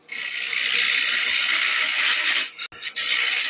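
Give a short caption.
Bowl gouge cutting into an air-dried sycamore plate spinning on a wood lathe: a steady hiss of shavings being peeled off.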